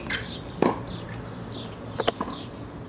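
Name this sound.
tennis ball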